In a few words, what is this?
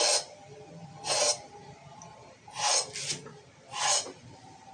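knife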